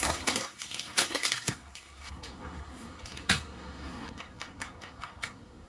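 Skincare bottles and caps being handled on a vanity counter: an irregular run of small clicks and taps as a cap is twisted off and bottles are picked up and set down, with the sharpest knock a little past halfway.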